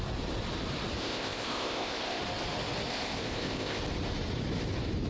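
Wind rumbling on the microphone over the steady noise of surf breaking on a sandy shore.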